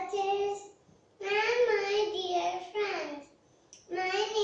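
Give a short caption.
A young girl singing in a high voice, a devotional-sounding verse in about five phrases with short pauses for breath between them.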